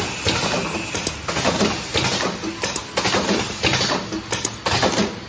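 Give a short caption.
Vertical automatic cartoning machine running: a rapid, irregular clatter of clicks and knocks from its moving parts over a steady low hum.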